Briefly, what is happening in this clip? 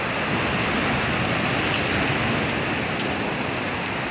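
Sea surf: waves breaking over rocks and washing up a pebble shore, a steady rushing.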